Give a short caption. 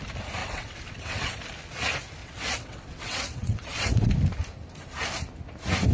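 Short straw hand broom sweeping a carpet in short, repeated scratchy strokes, with occasional dull thumps.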